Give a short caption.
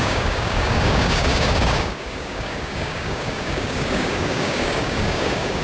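Wind and rushing waves around a sailing yacht under way in choppy seas, with wind buffeting the microphone. The noise swells and eases.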